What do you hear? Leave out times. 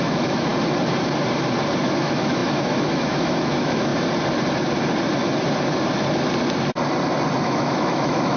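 Steady cabin roar of a Boeing 767-300ER airliner at cruise: jet engine and airflow noise heard from inside the cabin, at a constant level.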